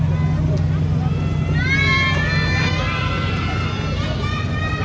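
High-pitched shouted voices calling out, long drawn-out calls that rise and fall in pitch, starting about one and a half seconds in and coming again through the second half, over a steady low hum.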